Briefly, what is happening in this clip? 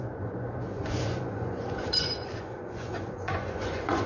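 Hand tools clicking and clanking against steel while unbolting the 14 mm bolts of an ATV's lower control arm. Scattered clicks early on, a quiet stretch.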